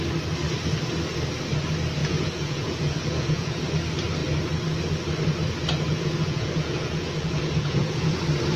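A steady mechanical whir with hiss and a low hum, even in level throughout, while greens are stirred in a steel kadai; a few faint clinks of the steel spatula on the pan about one and a half, three and a half and five and a half seconds in.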